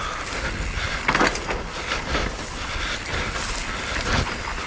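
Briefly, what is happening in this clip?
Mountain bike running down a rough dirt trail: wind rushing over the camera microphone, tyres crunching on dirt, and frequent rattles and knocks of the bike over bumps.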